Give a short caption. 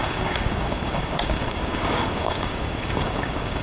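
Giant bicycle riding a dirt forest trail.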